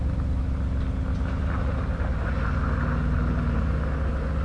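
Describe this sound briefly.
Mercedes-Benz G500 4x4²'s twin-turbo V8 running steadily at low revs as the truck crawls forward.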